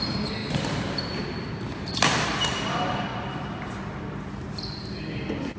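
Badminton rally on a wooden sports-hall floor: sharp racket strikes on the shuttlecock, the loudest about two seconds in, with short high squeaks of court shoes and footsteps in between, in an echoing hall.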